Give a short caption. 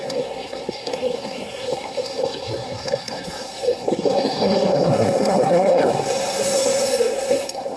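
Scuba diver breathing through a regulator underwater.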